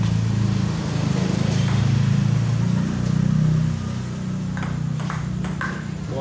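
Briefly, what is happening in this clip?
A table tennis ball clicking sharply several times off the paddles and table in a short rally, over a steady low hum.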